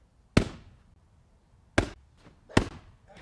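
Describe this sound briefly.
A bowling ball thrown down again and again onto a laptop computer.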